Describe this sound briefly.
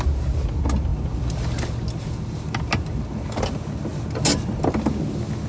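Old Mitsubishi Debonair on the move, heard from inside the car: a steady low rumble of engine and road noise with scattered clicks and knocks.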